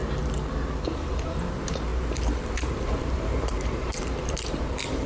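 Close-miked chewing of a KFC Zinger fried chicken burger: irregular sharp, wet mouth clicks and smacks, about ten of them, over a low steady hum.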